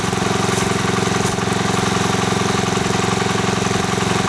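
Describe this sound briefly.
Small engine of a homemade towable backhoe idling steadily.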